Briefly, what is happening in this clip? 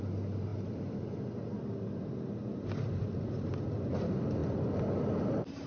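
Boeing 737 airliner heard from inside the cabin on the landing roll: a steady, loud jet engine and rolling rumble with a constant low hum.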